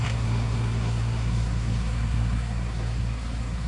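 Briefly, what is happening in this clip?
Diesel engine of a Sany SY50U mini excavator running steadily as the machine works, with a handful of sharp knocks scattered through.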